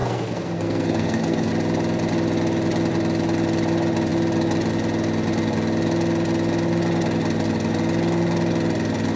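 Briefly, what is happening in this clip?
Sauber-Mercedes C11's M119 5.0-litre twin-turbo V8 idling steadily with a slight waver.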